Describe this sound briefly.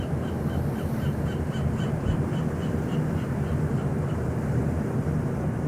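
Steady low outdoor background rumble, with two short hisses of breath.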